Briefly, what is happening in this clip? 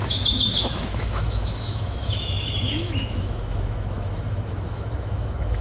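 Outdoor birdsong.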